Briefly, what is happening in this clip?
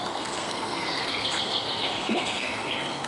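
Steady outdoor background noise at the water with scattered small splashes and drips as mute swans feed with their heads under the surface, and faint high bird chirping now and then.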